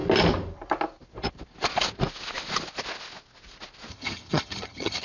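Unpacking: cardboard and bubble wrap rustling, with irregular knocks as heavy metal parts of a deep hollowing rig are set down on a wooden bench; the loudest knocks come at the start and twice in the second half.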